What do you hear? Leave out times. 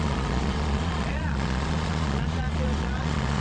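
Deutz D 6006 tractor's air-cooled diesel engine running steadily under way, heard from the driver's seat.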